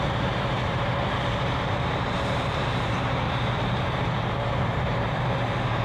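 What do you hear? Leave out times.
Grain cart's conveyor and the engine driving it running steadily, loading grain into a covered hopper rail car; a constant hum that holds the same pitch throughout.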